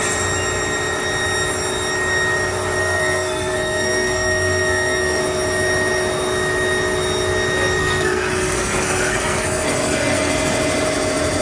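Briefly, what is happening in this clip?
Tornos Sigma 32/6 CNC sliding-head lathe running a machining cycle: a steady machine whine made of several held tones.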